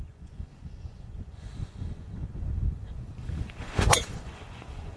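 A golf tee shot: one sharp crack of the clubhead striking the ball about three and a half seconds in, over a steady low rumble of wind on the microphone.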